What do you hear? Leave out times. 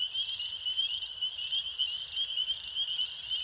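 Dense chorus of spring peepers: countless high, short, rising peeps overlapping into a continuous ringing. Toads trill more faintly underneath.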